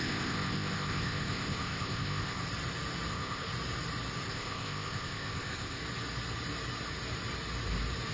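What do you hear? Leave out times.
Steady machine hum and hiss from a C.R. Onsrud 5-axis CNC router as its head moves into position above the workpiece, not yet cutting, with a few faint steady tones over the hiss.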